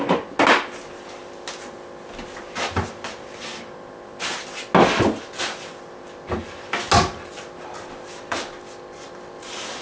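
Cupboard door and things being handled in it: a string of separate wooden knocks and clatters, loudest at the very start, about half a second in, and around four and a half and seven seconds in.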